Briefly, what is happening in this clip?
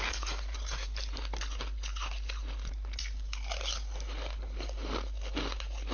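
Close-up crunching and chewing of frozen ice chunks: a dense, continuous run of crisp cracks and crunches, over a steady low hum.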